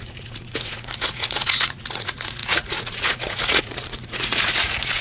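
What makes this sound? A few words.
card pack wrapper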